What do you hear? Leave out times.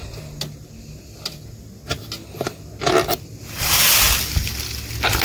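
Plastic air box and intake coupling of a 1992 Lexus LS400 being worked loose and lifted out.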